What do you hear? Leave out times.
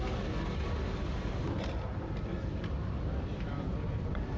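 A steady, loud engine rumble, in keeping with a motorcycle running close by, with people talking in the background.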